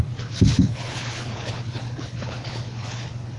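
Three low thumps in quick succession about half a second in, with light rustling, as a car seat and its fabric cover are handled. A steady low hum runs underneath.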